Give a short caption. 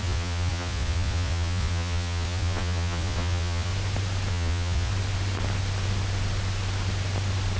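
Steady hiss and low hum of an old 1940 optical film soundtrack.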